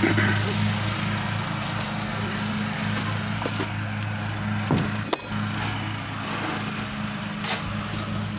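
Pine shavings being scooped into a plastic bucket and tipped into wooden nest boxes, with small rustles and clinks and a sharp knock of the bucket about five seconds in, over a steady engine-like hum.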